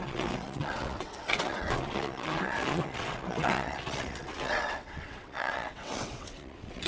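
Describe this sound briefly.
Mountain bike ridden over rough ground, heard through a GoPro mounted on the bike or rider: a dense, loud jumble of rattles and knocks.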